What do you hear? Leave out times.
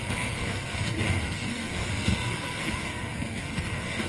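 Steady rush of wind and water around a Wharram Tiki 38 catamaran sailing through choppy, whitecapped sea, with wind buffeting the microphone.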